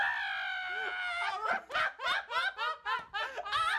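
A man bursting out laughing: a long, high-pitched shriek for about a second and a half, then rapid breathy laughs, about three a second.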